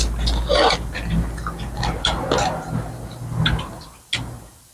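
A person chewing roast duck, with faint scattered clicks and small crunching noises; it falls to near silence for the last second.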